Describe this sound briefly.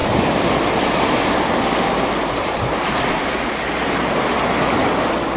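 Ocean waves breaking on the shore.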